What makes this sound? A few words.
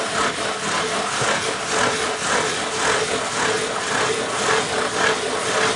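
cardboard scratching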